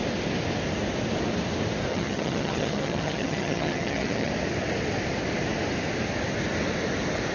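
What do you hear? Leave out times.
Waterfall rushing: a steady, unbroken roar of water pouring over rock.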